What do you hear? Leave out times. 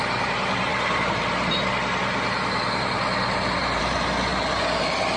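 Caterpillar D6G crawler dozer's diesel engine running steadily while the machine drives.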